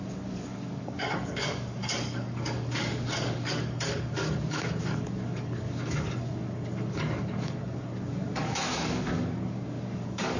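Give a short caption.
Stainless-steel dishwasher spray arm being fitted back onto its base inside the wash tank of a commercial dishwasher: a quick run of metal clinks and knocks.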